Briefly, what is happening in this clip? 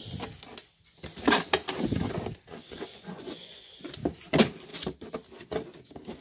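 Cardboard box being handled and its flaps folded and pushed closed: irregular scraping, rustling and knocks of cardboard.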